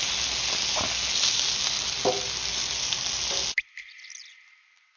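Pork belly sizzling on a large cast-iron pot-lid griddle in a steady hiss, with a few light clicks of metal tongs and scissors on the meat. The sizzle cuts off abruptly about four seconds in, leaving a faint fading tone.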